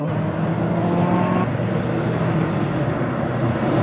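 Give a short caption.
Historic rally cars taken hard through bends one after another, first a Renault 5 and later an Opel Kadett. Their engines rev up and fall back again and again as they change gear and lift off for the corners.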